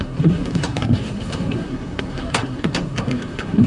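Large hailstones striking the vehicle: scattered sharp ticks and knocks, with two louder thuds about half a second in and near the end, over the steady hum of the running engine.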